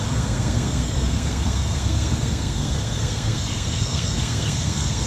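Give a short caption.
Outdoor ambience with a steady high insect drone over a low rumble.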